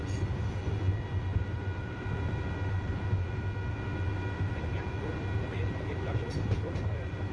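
Electric commuter train running along the track, heard from inside the driving cab: a steady low rumble with a steady high whine over it and a couple of faint clicks near the end.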